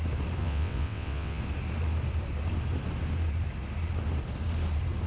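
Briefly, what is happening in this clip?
A car driving at a steady speed, picked up as a constant low rumble of wind buffeting the microphone mixed with tyre and road noise.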